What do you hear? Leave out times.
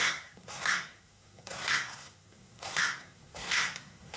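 A kitchen knife slicing a yellow zucchini into rounds on a plastic cutting board.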